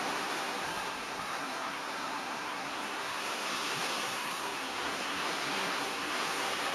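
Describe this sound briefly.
Small ocean waves breaking and washing up a beach.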